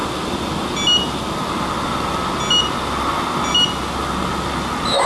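Three short, high beeps from a handheld RC transmitter's touchscreen menu as its buttons are pressed. They come a second or so apart over faint room hiss.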